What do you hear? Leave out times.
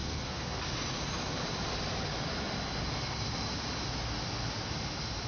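Steady rushing roadside noise: wind buffeting the phone's microphone over the sound of traffic on the road.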